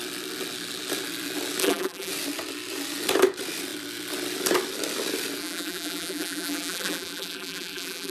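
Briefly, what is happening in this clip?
Small electric motors of toy remote-control battle robots (Hexbug BattleBots) whirring steadily as they drive and push each other, with several sharp plastic knocks as they collide.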